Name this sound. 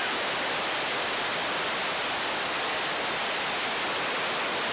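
hiss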